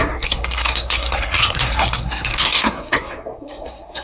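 Typing on a computer keyboard: a quick, irregular run of keystrokes for about three seconds, then it stops.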